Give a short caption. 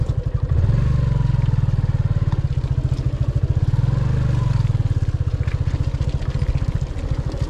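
Motorcycle engine running while riding, rising and falling with the throttle.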